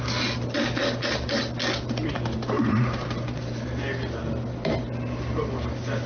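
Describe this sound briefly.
Gloved hands handling and squeezing a plastic glue bottle.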